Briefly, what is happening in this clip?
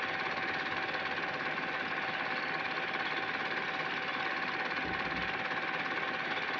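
Cine film projector running: a steady, rapid mechanical clatter from the film transport, with a constant tone under it.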